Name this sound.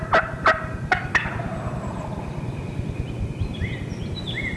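wild turkey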